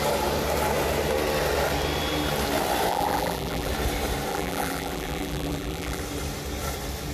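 Small electric motors of a remote-controlled lawn mower built on a Danchee Ridgerock crawler running as it drives across the grass. It is loudest about two and a half seconds in as it passes close, then drops to a steadier, quieter run as it moves away.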